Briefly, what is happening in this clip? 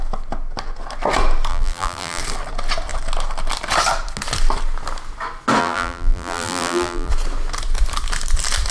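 Plastic shrink wrap crinkling as it is pulled off a trading card box, and a foil card pack crinkling and tearing as it is opened, in irregular bursts.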